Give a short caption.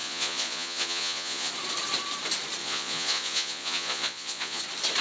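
Hail and rain pelting a garden's grass, paving slabs and shrubs: a dense, steady hiss made up of countless small hard ticks.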